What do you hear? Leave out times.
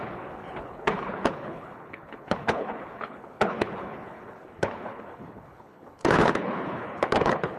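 Daytime aerial fireworks shells bursting in a rapid, irregular string of sharp bangs, each echoing away.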